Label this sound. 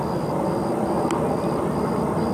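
traffic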